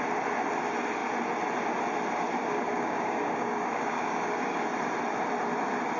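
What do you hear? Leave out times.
Airbus A380's four Rolls-Royce Trent 900 turbofan engines running at taxi power: a steady jet rush with a faint constant whine underneath.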